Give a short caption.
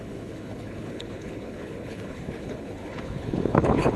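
Wind buffeting the microphone of a bike-mounted action camera while the bicycle rolls along a paved path.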